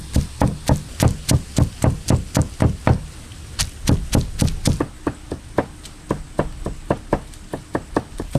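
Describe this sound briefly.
A large knife chopping zucchini into minced meat on a wooden cutting board.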